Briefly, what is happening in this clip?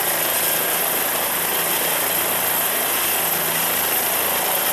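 Helicopter running on the ground at close range, its main rotor spinning: a steady high turbine whine over a constant rotor and engine drone, with no change in level.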